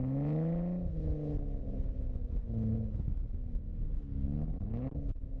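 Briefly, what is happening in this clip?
Jeep Wrangler engine revved up and let fall again and again as the Jeep claws its way up a steep, loose sand ridge.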